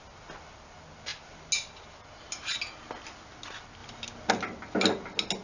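Steel wrenches clicking and clinking on the brass gas-hose fitting of a MIG welder as the nut is tightened with a backup wrench, so the hose doesn't twist. There are scattered light clicks, then a louder cluster of metal clinks about four and a half seconds in.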